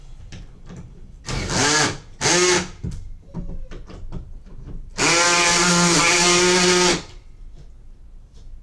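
Cordless drill driving a bolt into the bed frame's rail bracket: a short run that rises in pitch about a second in, a brief burst, then a steady run of about two seconds. Light clicks between the runs.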